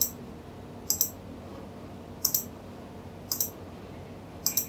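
Computer mouse button clicked five times, about once a second, each click a quick double tick of press and release, over near-silent room tone.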